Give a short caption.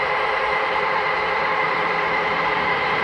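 Long model freight train running steadily along its track: an even, continuous noise of the cars' wheels rolling on the rails.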